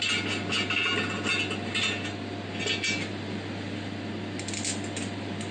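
Small metal parts of an angle grinder stand clicking and rattling against each other as they are handled and fitted, in a quick run for about three seconds, then a few lighter clicks near the end.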